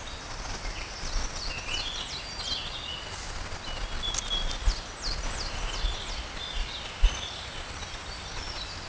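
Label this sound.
songbird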